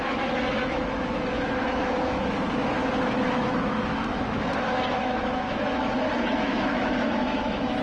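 Air ambulance helicopter flying low overhead, its engines giving a steady whine over the broad noise of the rotors.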